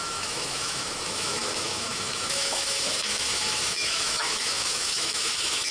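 Chopped onion sizzling in hot mustard oil in a steel kadai, with a flat metal spatula scraping and clinking against the pan as it is stirred. The sizzle grows louder about two seconds in.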